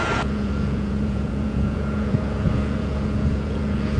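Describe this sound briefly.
Outdoor field-footage background of steady engine rumble and noise.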